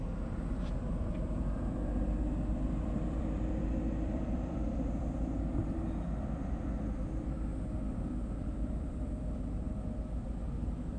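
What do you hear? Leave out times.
Steady low rumble of distant traffic.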